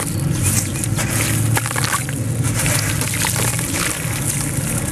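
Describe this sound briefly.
A wet, gritty sand-and-cement chunk crushed and crumbled by hand into a shallow pool of water in a plastic tub: irregular crunching and gritty crackling throughout.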